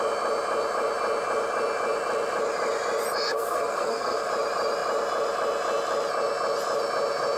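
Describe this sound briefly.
Hydraulic pump of a LESU radio-controlled roll-on/off truck whining steadily while the tipper cylinder raises the dump body.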